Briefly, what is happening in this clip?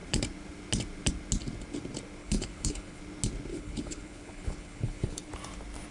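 A small TYJ40-12 geared synchronous motor under mains voltage, with a steady hum.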